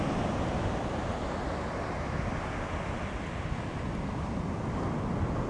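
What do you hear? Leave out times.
Ocean surf breaking and washing up a sandy beach, a steady rushing wash, with wind rumbling on the microphone.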